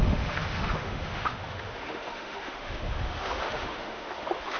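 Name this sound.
ocean waves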